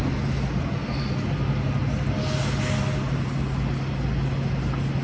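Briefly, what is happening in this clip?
Steady low hum of vehicles at a light-rail station.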